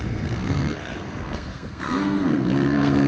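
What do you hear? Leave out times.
Motocross bike engines revving up and falling back again and again, as when riding on a track.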